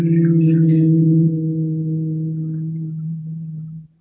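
A person humming one long, steady low note on the out-breath of a humming breathing exercise. It drops in loudness about one and a half seconds in, trails off, and stops near the end.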